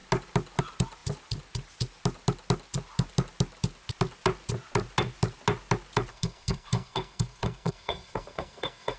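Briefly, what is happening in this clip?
Stone pestle pounding garlic and dried red chili in a stone mortar.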